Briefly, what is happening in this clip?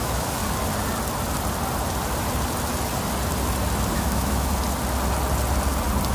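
Heavy rain falling steadily, a dense even hiss of rain on the ground, roofs and leaves.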